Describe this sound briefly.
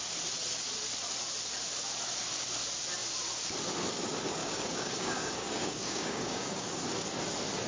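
Beef steak skewers sizzling on a hot flat-top griddle.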